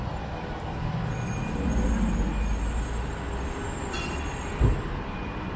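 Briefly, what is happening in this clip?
City street traffic: a steady rumble and hum of vehicles running along the street.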